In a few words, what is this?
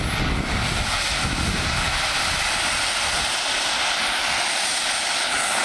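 wind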